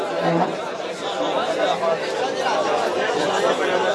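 Steady hum of a yeshiva study hall: many men's voices overlapping as students study Torah aloud, a continuous babble in a large hall with no single voice standing out.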